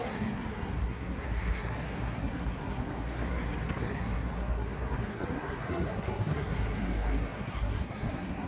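Steady road traffic noise with a heavy low rumble, and a whine that glides in pitch about three and a half to six and a half seconds in.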